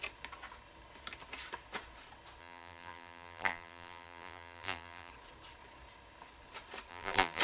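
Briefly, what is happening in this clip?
A deck of playing cards being cut and handled in the hands, with scattered light clicks and snaps of cards against cards.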